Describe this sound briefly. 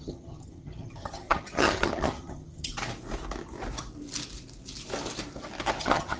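A styrofoam clamshell takeout container being handled and closed by hand: a faint series of short, scratchy foam-on-foam scrapes and rubs.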